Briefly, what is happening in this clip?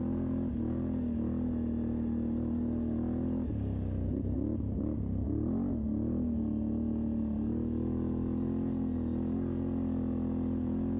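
Off-road vehicle engine running under way, its note rising and falling with the throttle.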